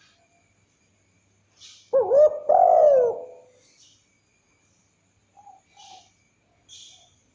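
Spotted dove cooing: one call a little after two seconds in, two quick notes and then a long coo falling in pitch.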